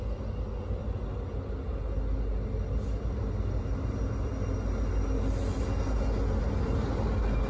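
Norfolk Southern diesel locomotives approaching at the head of a ballast train, a steady low engine rumble growing louder as they draw near.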